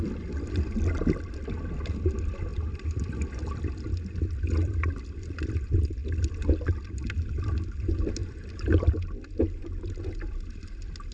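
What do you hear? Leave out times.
Action camera held underwater while snorkeling: muffled water rushing and bubbling, with scattered clicks and crackles throughout.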